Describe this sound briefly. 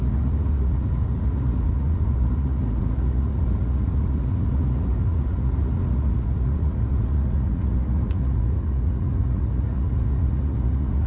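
Steady in-flight cabin noise of a Boeing 737 MAX 8 heard from a window seat beside the wing: a deep, even rumble of airflow and CFM LEAP-1B engines with a faint steady hum.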